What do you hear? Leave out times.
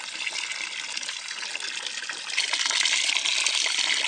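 Water running steadily, pouring and splashing, as when washing food or filling a pot.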